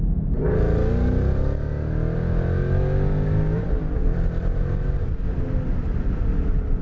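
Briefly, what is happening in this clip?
Whipple-supercharged Ford Mustang GT V8 under wide-open throttle through a Corsa Extreme catback exhaust, heard from the cabin with the driver's window down.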